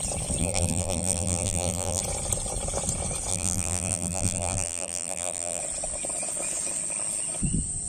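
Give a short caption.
Steady high-pitched insect drone.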